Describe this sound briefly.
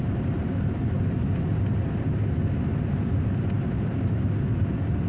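Cabin noise of a Boeing 787 Dreamliner in flight after takeoff: the jet engines and rushing air heard from inside the cabin as a loud, steady, deep rush, with a few faint steady hums above it.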